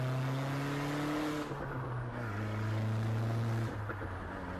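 Car engine accelerating, heard from inside the cabin: its note climbs steadily, drops sharply at a gear change about two seconds in, holds steady, then drops again about four seconds in.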